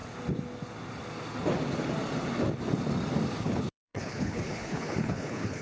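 Wind buffeting the microphone in uneven gusts, with a brief drop to silence at an edit about two-thirds of the way through.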